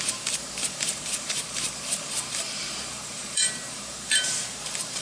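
Two sharp clinks about three-quarters of a second apart, each with a brief ring, from a paintbrush tapped against a glass water jar, over faint brush strokes on paper.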